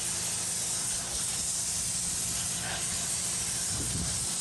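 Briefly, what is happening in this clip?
Pressure washer wand spraying a wet carpeted floor mat: a steady hiss of the water jet with a steady hum underneath.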